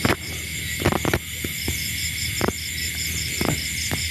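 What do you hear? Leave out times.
Night chorus of crickets and other insects: a steady high-pitched trilling with an evenly pulsing note, under occasional short rustles and clicks of grass being handled.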